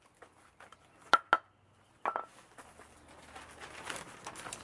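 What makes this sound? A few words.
knife chopping wood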